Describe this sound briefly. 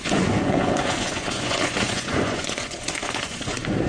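Hands crushing and crumbling dry, dusty clumps of coloured powder, a dense crunchy crackle full of small sharp cracks and crumbles.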